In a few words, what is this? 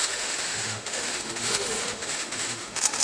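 camera shutter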